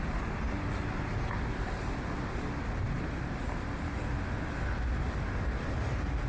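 Steady low rumble of city street background noise, distant traffic.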